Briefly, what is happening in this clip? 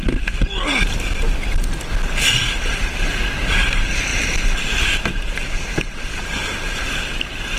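A sit-on-top kayak going out through breaking surf and being paddled: water splashing and sloshing around the hull under a heavy low rumble.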